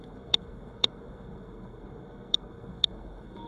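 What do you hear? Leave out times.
Computer mouse clicking.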